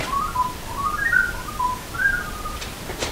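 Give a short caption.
A person whistling a tune, a string of short notes stepping up and down, with a few light knocks.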